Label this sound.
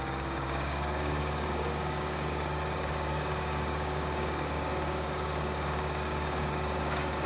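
paver engine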